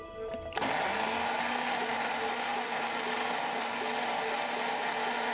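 Electric blender starting up about half a second in, running steadily as it blends mango, yogurt and ice into lassi, then slowing down near the end.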